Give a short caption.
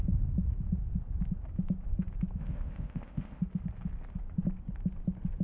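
Trek Roscoe 6 hardtail mountain bike rolling fast over a rough dirt trail on a descent: a steady low rumble with rapid, irregular thumps and rattles as the bike hits roots and rocks.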